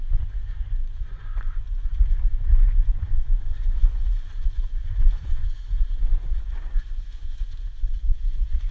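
Downhill mountain bike descending fast over a dirt and leaf-litter forest trail: heavy wind buffeting on the action camera's microphone makes a constant low rumble, with tyre noise and a few knocks and rattles from the bike over bumps.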